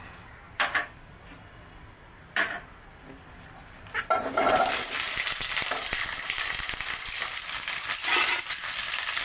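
Potato and cauliflower pieces dropped into hot mustard oil in a wok, sizzling steadily from a little under four and a half seconds in. A few sharp clicks come before the sizzle starts, and a knock comes near the end.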